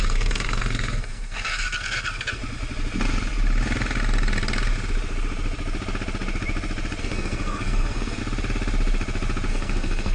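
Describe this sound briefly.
Suzuki LT-Z400 quad's single-cylinder four-stroke engine running at low speed on a rough trail.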